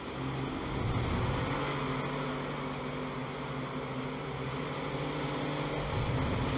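Small motorboat's engine running steadily, over the wash of breaking surf.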